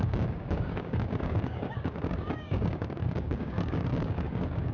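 Fireworks finale barrage: many aerial shells bursting in rapid, overlapping booms with no let-up.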